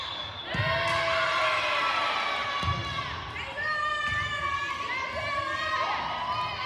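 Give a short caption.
Volleyball rally on a hardwood gym court: the ball thumping off a jump serve and a series of hits, with sneakers squeaking on the floor and players calling and shouting.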